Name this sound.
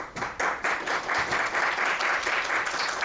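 audience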